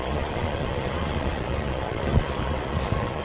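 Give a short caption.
Steady low mechanical drone with a faint hum.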